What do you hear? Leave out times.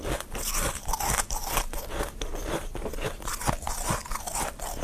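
Close-miked crunching of a chunk of frosty, pastel-coloured ice being bitten and chewed: a dense run of sharp crunches.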